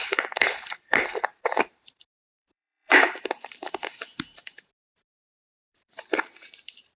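Slime being squished and worked by hand, crackling and popping in short bursts, with a sharp pop about two and a half seconds in followed by a run of crackles, then a pause and a few faint crackles near the end.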